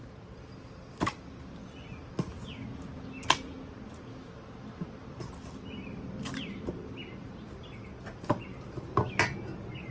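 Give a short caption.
A fork clinking now and then against a stainless steel mixing bowl as a floured steak is worked through egg wash, a handful of sharp, irregular clicks. Faint bird chirps sound in the background.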